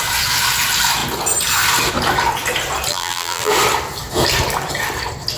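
Chicken stock pouring from a carton into the stainless steel inner pot of an Instant Pot, a splashing stream in uneven surges that thins out near the end as the carton empties.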